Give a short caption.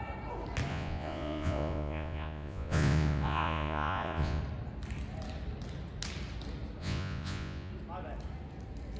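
Volleyball being struck by hands and forearms during a beach volleyball practice rally.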